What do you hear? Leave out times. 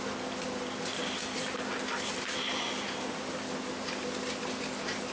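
A sheet of paper being folded and creased by hand: soft rustles and small irregular crisp clicks as the folds are pressed.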